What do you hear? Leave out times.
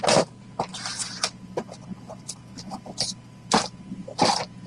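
Sealed cardboard trading-card boxes being shifted, stacked and set down on a table by hand: a short scrape of boxes sliding.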